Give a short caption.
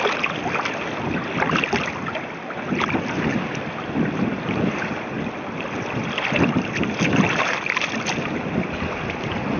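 Sneakers sloshing and splashing through shallow seawater over rock, with a continuous wash of water that swells and falls throughout.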